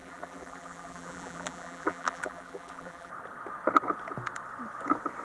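Footsteps crunching over rubbish and debris, with scattered irregular knocks and crackles that come thicker about four seconds in, over a steady rushing background noise.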